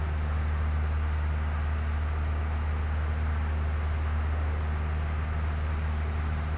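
Steady cabin drone of a small single-engine piston airplane in cruise flight: a constant low engine and propeller hum under an even rush of air noise.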